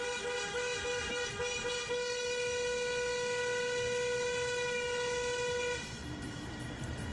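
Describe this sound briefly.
Several car horns held in long continuous blasts, the celebratory honking of a wedding convoy.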